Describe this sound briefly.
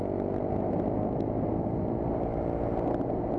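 Small dirt bike engine on the move.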